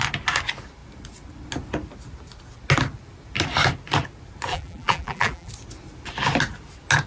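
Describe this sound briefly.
Plastic toy tea cups, saucers and spoons of a Minnie Mouse tea set being picked up and set down: light clicks, taps and scrapes of hard plastic on plastic and on the table, in irregular clusters with brief pauses.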